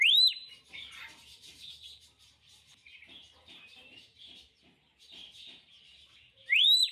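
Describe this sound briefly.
Hill myna giving loud, sharply rising whistles in quick groups.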